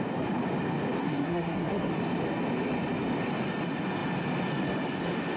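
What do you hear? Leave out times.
Railway passenger coaches rolling past, their wheels clattering steadily over rail joints and pointwork.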